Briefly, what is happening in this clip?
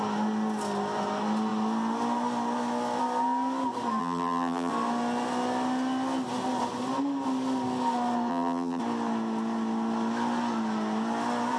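Honda Civic Type R's 2.0-litre four-cylinder engine running hard near the top of its rev range, heard from inside the cabin.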